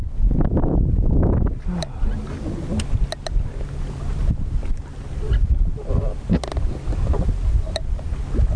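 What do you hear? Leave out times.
Wind buffeting the microphone in a loud, uneven low rumble, with water lapping around a small boat and a few sharp clicks.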